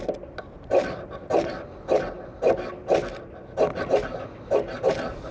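Exotac fireROD XL ferrocerium rod struck over and over with the Gerber Center Drive Plus multi-tool: about eleven quick rasping scrapes, roughly two a second. It makes a passable striker, not a great one.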